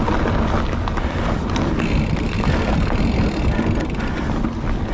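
Mountain bike climbing a dirt singletrack: tyres rolling over packed dirt and small stones in a steady rumbling hiss, with scattered short clicks and ticks from the bike and trail.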